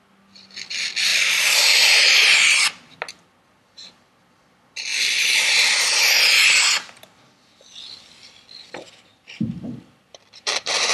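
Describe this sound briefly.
A sharp knife blade slicing through a sheet of paper.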